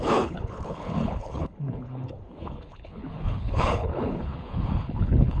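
Wind buffeting the microphone and water slapping against the hull of a small boat at sea, with two short bursts of louder noise, one right at the start and one about four seconds in.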